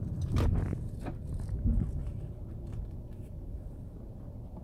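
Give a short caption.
Honda Civic heard from inside the cabin while driving.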